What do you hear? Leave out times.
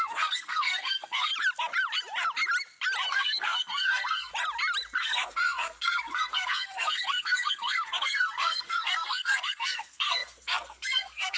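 Several dogs barking and yapping at once, a dense, unbroken clamour of overlapping barks.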